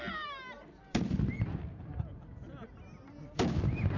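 Two shots from historical black-powder guns touched off with a hand-held match, about two and a half seconds apart.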